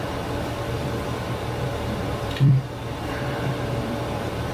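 Steady fan-like rushing noise with a faint steady hum tone running under it. A single short low sound stands out briefly about two and a half seconds in.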